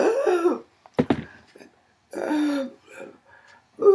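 A woman clearing her throat and coughing in short voiced bursts, with a short knock about a second in.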